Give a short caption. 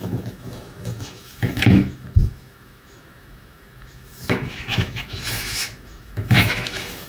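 Slices of dark rye bread being handled and cut with a serrated paring knife on a plastic cutting board: scattered soft scrapes, crusty rustles and light taps.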